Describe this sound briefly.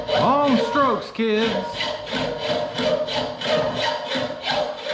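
Hand hacksaw sawing back and forth with steady rasping strokes.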